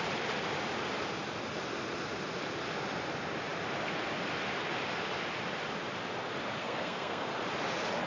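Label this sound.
ocean waves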